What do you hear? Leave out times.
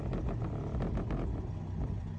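Deep bass from an aftermarket subwoofer setup inside a Freightliner Coronado's cab, heard from outside the truck.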